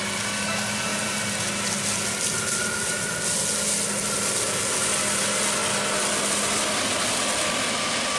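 New Holland CX5080 combine harvester running under load while harvesting grain maize: a steady engine drone with the whir of its threshing machinery and maize header, at an even level throughout.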